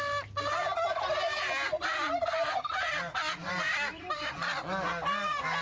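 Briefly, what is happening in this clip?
A mixed poultry flock calling over one another: domestic geese honking again and again, with chickens squawking and clucking.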